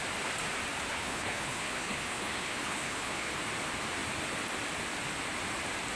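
Steady, even hiss of rushing water in the rainy forest, with a faint tick about half a second in.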